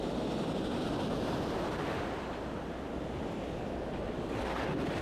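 Small breaking waves and foamy surf washing over the sand in shallow water, with wind on the microphone. A brief louder rush comes about four and a half seconds in.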